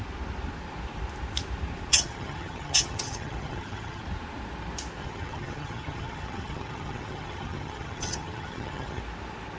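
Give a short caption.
Bamboo reed pen scratching on paper in short, separate strokes, about a dozen spread unevenly, over a steady low rumble.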